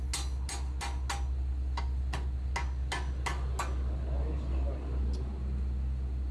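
Hand hammer striking the end of a wooden knife handle, driving it down onto the knife's tang held in a bench vise. There are about four quick sharp blows, a short pause, then five more, ending about three and a half seconds in, over a steady low hum.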